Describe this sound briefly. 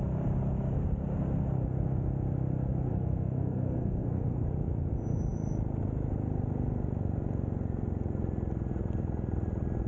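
Royal Enfield Meteor 350's single-cylinder engine running at a steady cruise, with wind rumble on the microphone.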